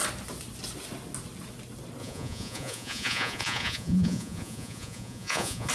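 Dry-erase marker dabbing a quick series of short strokes onto a whiteboard, heard as faint scattered ticks and squeaks, with two sharper taps near the end.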